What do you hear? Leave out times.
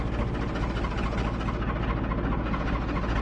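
Ford 3600 tractor's three-cylinder diesel engine running steadily.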